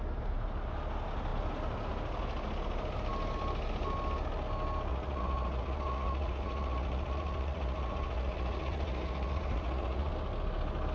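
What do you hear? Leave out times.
Heavy diesel truck engine running steadily at a low rumble.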